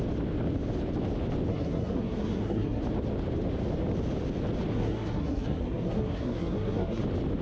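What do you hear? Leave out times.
Steady wind rushing over the microphone of a camera mounted on the hood of a moving vehicle, with the vehicle's road noise beneath it.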